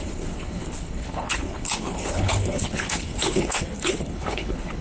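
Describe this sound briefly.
Close-up mouth sounds of a person eating spicy pork curry with rice: chewing and biting.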